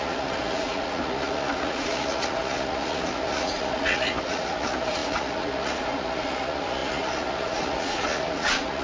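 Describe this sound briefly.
Drain inspection camera's push cable being fed down a roof drain stack: a steady hum with frequent clicks and rattles as the camera head and cable knock along the pipe.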